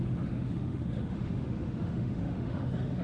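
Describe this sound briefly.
Several motorcycle engines running at idle with a low, steady burbling.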